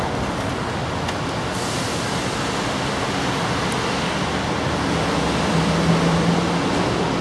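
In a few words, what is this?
traffic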